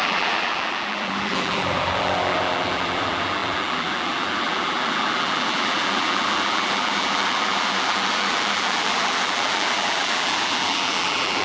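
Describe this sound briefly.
Freight trains rolling past close by: a steady, loud rumble and rush of wagons running over the rails.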